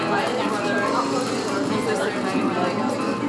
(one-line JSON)
{"title": "New Paltz, NY, USA - Starbucks", "date": "2016-10-27 13:50:00", "description": "Starbucks is attached to the Parker Theater and is a social gather spot for students to study and socialize. The recording was taken using a Snowball condenser microphone and edited using Garage Band on a MacBook Pro. It was taken during a busy time of day and while it was raining outside.", "latitude": "41.74", "longitude": "-74.08", "altitude": "108", "timezone": "America/New_York"}